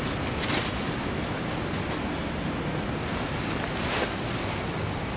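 Steady rushing outdoor background noise, with two brief rustles, one about half a second in and one about four seconds in.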